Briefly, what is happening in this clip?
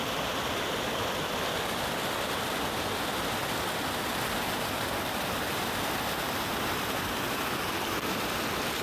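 Mountain stream rushing and churning in white-water over granite slabs, a steady roar of water; the flow is high, which the hikers put down to a floodgate opened upstream.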